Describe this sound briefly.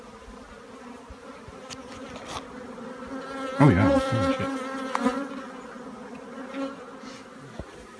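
Swarm of Africanized honey bees buzzing in flight, a steady hum of many bees.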